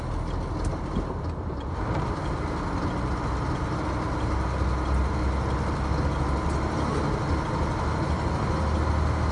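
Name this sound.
vehicle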